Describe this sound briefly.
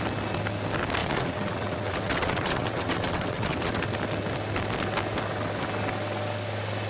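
Helicopter engine and rotor noise, a steady loud hum with a high whine, heard from inside the cabin with the side door open during a winch hoist.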